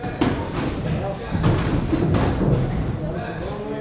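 Boxing gloves landing punches in sparring: a series of sharp thuds, the strongest about half a second in and about one and a half seconds in, with voices talking over them in a large, echoing hall.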